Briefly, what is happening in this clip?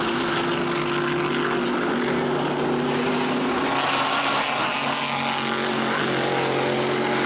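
Mercedes-AMG GT3 race cars' naturally aspirated 6.2-litre V8 engines at full racing speed, passing one after another. The engine note keeps rising through the gears and falling on lift-off and downshifts.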